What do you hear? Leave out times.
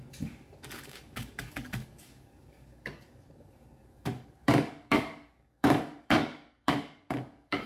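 Fresh ginger in a plastic bag being pounded on a wooden cutting board: two runs of sharp thuds, about fifteen blows in all, with a short pause between the runs.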